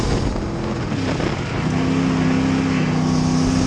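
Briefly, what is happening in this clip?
Dirt track race car engine heard from inside the cockpit at racing speed, loud and continuous.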